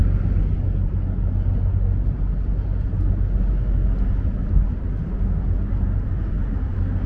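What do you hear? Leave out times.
Downtown city traffic: a steady low rumble of cars with a haze of road noise, easing off gradually over the span.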